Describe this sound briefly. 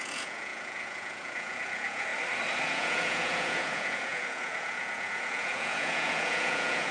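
Yale diesel forklift engine running.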